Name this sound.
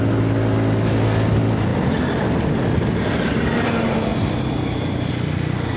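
scooter engine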